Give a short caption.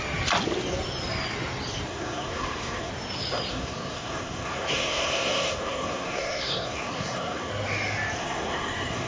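Countryside ambience: many short bird chirps and calls throughout over a steady high insect drone.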